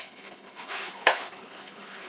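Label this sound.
blanket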